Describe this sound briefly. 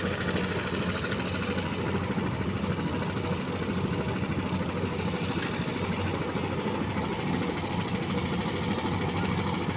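Small stationary engine of a power rice thresher running steadily at a constant speed, driving the thresher.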